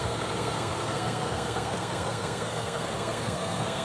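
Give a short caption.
Mahindra Arjun 555 DI diesel tractor running steadily while driving a straw reaper through wheat stubble: a loud, even machine noise over a pulsing low engine rumble.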